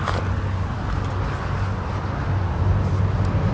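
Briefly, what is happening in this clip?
Steady outdoor noise.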